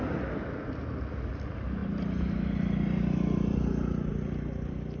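Road traffic going past: a noisy rush at first that eases, then a vehicle's engine growing louder, loudest about three to four seconds in, and dropping away near the end.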